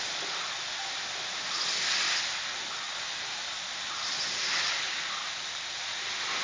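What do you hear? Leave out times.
High-pressure jet sprinkler (rain gun) on a tall riser, throwing a long water jet with a steady hiss.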